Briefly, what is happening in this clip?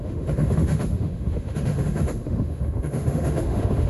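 Freight train of tank cars rolling past close by: steady rumble of wheels on rail with a regular clickety-clack as each car's wheels pass over the track.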